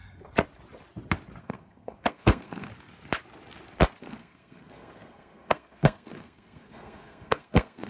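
A 25-shot "Sonic Boom" consumer fireworks cake firing: about a dozen sharp, loud bangs at uneven spacing, some in quick pairs, as shells launch and burst, with fainter crackle between them.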